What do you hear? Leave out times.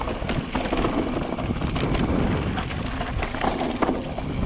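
A mountain bike ridden fast down a dirt singletrack: a continuous rumbling rush from the tyres on dirt, broken by frequent sharp knocks and rattles as the bike goes over bumps.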